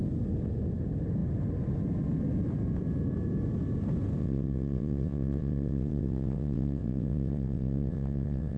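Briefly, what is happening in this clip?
Onboard sound of a Suzuki GSX-S 1000 with an inline-four engine being ridden at speed: a steady rumble of engine and wind on the action-camera microphone. The engine note rises in several stretches as the bike pulls through the revs.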